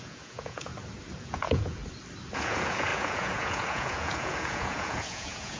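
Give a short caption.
Pomegranate arils being picked out of the fruit by hand onto a wooden board: crisp clicks and crackles.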